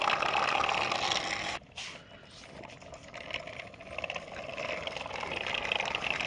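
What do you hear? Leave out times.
A toy metal tractor and its trailer rolling over rough concrete, the small wheels giving a steady scraping rattle.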